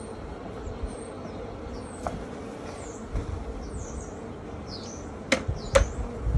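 Small birds chirping and twittering in the background. Near the end come two sharp wooden knocks and a low thump as a wooden hive frame is worked loose and lifted out of a brood box.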